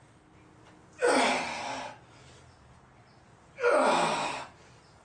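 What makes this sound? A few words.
breathing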